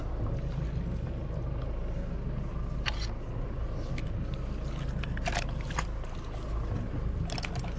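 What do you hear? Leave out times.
Steady low rumble of a fishing boat at sea.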